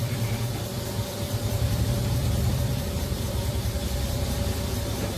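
A motor running steadily: a low mechanical hum with a faint, steady whine above it.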